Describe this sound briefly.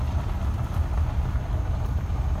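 Steady low rumble of a car driving on a dirt road, heard from inside the cabin: engine and tyres on the unpaved surface.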